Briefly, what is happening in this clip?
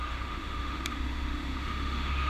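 Motorcycle engine running steadily under way, with road and wind noise. The engine note shifts now and then as the speed changes.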